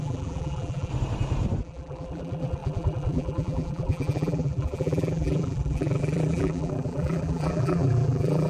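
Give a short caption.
Suzuki Raider 150 single-cylinder four-stroke engine, running on a Koso EVO 30mm flat-slide carburettor. It runs at low speed.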